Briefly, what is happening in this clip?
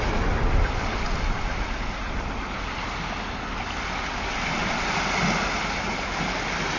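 Outdoor coastal ambience.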